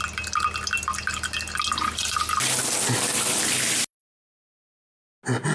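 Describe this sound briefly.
Water from a tap splashing and dripping as hands throw it onto a face at a sink, rising to a brief rush of running water that cuts off suddenly.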